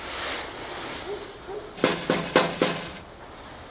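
A low, pitched hooting sound of a few short pulses about two seconds in, with fainter low notes just before it.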